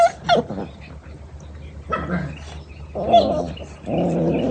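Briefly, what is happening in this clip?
Australian Cattle Dog (blue heeler) puppies whining and growling.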